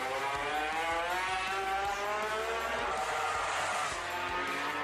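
Racing motorcycle engine at high revs, its pitch rising through the gears with short drops at each shift, and a brief dip in level about four seconds in.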